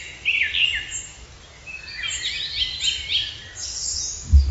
Brajni, Kastav, Blackbirds-forest - Brajani, Kastav, Blackbirds-forest
Blackbirds, cuckoo, other birds
rec setup: X/Y Sennheiser mics via Marantz professional solid state recorder PMD660 @ 48000KHz, 16Bit
Croatia, 22 May 2003, 20:00